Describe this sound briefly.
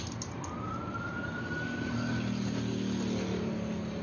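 Distant road traffic.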